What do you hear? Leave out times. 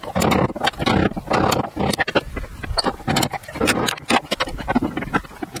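Irregular metal clinks, knocks and short scrapes from hand work on a brush hog PTO driveshaft, as the yoke and U-joint cross are handled and fitted together.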